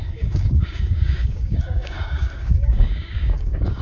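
Wind buffeting a phone's microphone on an exposed hillside: a low, irregular rumble that flutters throughout, with hissy gusts coming and going every second or two.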